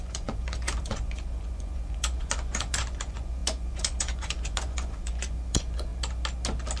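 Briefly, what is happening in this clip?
Typing on a computer keyboard: runs of quick key clicks broken by short pauses, over a steady low hum.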